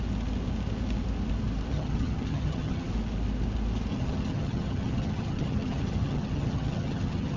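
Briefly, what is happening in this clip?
Car driving on a wet road, heard from inside the cabin: a steady low hum of engine and tyre noise.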